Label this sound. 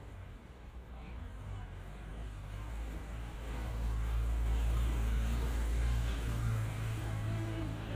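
traffic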